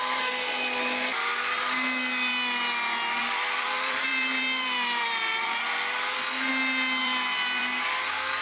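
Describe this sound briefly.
Large wood-sawing machine cutting timber.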